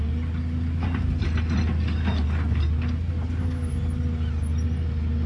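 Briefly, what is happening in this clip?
JCB tracked excavator working: its diesel engine runs steadily with a steady hydraulic whine while the arm and bucket dig and swing.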